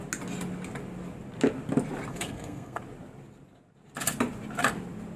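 Pliers and a knife working a short electrical jumper wire, cutting it and scraping off its insulation. Heard as a run of sharp clicks and scrapes, with a second cluster near the end.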